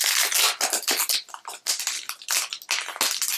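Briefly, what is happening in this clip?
A trading card pack's wrapper being torn open and crinkled by hand.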